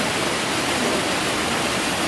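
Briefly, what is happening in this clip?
Steady rushing of flowing water from the polar bear pool, even and unbroken.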